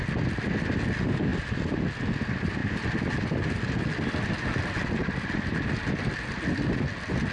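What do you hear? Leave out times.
Wind rushing and buffeting over the microphone of a camera on a track bike at about 33 mph, with a steady high hum above the rumble.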